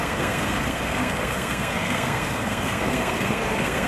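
Steady outdoor background noise: a continuous low rumble with hiss and no distinct events.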